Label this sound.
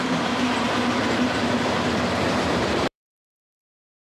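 freight train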